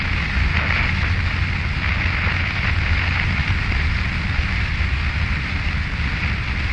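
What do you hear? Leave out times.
Steady wind rush on the microphone of a helmet-mounted camera on a Yamaha FJR1300 touring motorcycle riding at road speed, with tyre hiss on wet tarmac mixed in.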